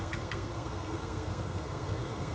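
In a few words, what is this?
ladle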